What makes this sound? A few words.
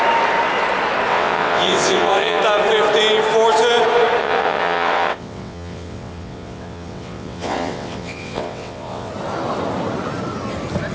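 crowd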